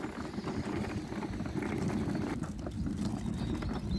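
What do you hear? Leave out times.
Wind rumbling on a phone microphone, with footsteps on a path.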